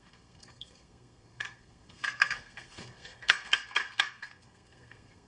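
Small hard clicks and rattles of something loose inside a DJI Mavic Pro drone's body as it is turned over in the hand, an irregular string of ticks lasting about three seconds. The owner is unsure whether it is grains of rice that got inside or a part broken in the crash.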